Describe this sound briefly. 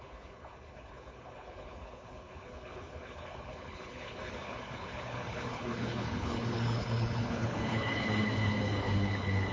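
Southern Class 377 Electrostar electric train approaching, its running noise growing steadily louder.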